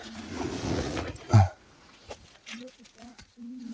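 A man grunting with effort, twice, while moving about in a cramped dirt hole, with a second or so of rustling and scraping at the start.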